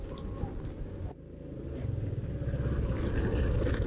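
A motor scooter's small engine running, its low rumble growing louder over the last two seconds.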